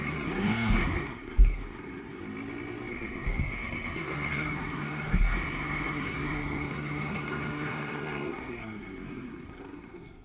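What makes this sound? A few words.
ATV engine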